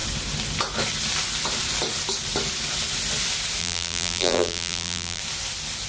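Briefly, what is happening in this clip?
Sliced mushrooms and onions sizzling in hot oil in a wok, stir-fried with a metal spatula that scrapes and clinks against the pan at irregular moments.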